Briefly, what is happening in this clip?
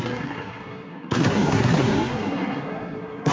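Funke Fermata 100A 100-shot fireworks compound cake firing volleys of shells that burst in the air.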